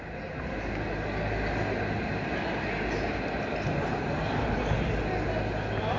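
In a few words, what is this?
crowd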